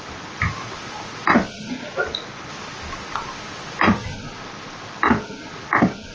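Computer mouse clicking: a few faint single clicks at uneven gaps of about a second.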